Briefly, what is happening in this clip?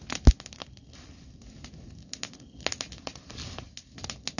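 Dense crackling and tearing noise made of many sharp clicks over a low rumble.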